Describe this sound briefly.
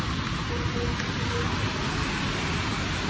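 Steady street traffic noise from cars and motorbikes on the road alongside, a continuous low rumble.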